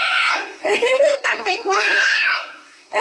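Young boy crying loudly in long, high-pitched wails that waver in pitch, with a brief lull near the end.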